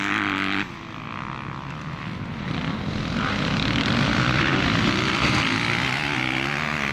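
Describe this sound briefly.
Motocross bike engines revving hard, the pitch climbing and falling as riders accelerate and back off.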